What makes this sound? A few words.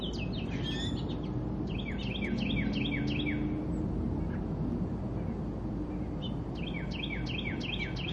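songbird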